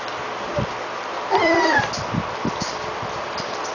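A 3½-week-old puppy gives one short, high whine, about half a second long, about one and a half seconds in. Faint small knocks from the litter moving around are also heard.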